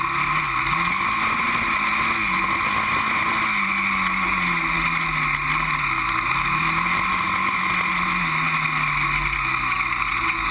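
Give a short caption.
Honda TRX400EX quad's single-cylinder four-stroke engine running under riding load, its pitch rising and falling repeatedly as the throttle is opened and eased off, over a steady rushing noise.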